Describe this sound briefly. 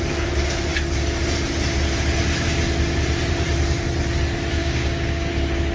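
A bucket truck's engine running steadily.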